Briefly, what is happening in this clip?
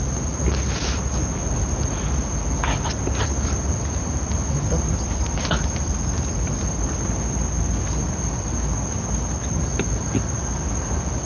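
Crickets chirring steadily in a high, even drone with a faint rapid pulse, over a low background rumble. A few brief faint clicks or rustles.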